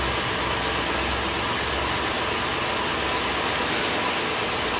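HO scale diesel locomotive running steadily under DCC power with its sound decoder switched off, so only its electric motor and gears are heard: a steady whirring hiss with a low hum that weakens about half a second in.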